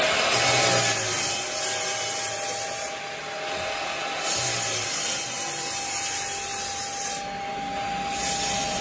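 Bosch miter saw running and crosscutting a wide hardwood board, its motor whining steadily. The cutting noise swells three times as the blade bites into the wood, easing briefly between.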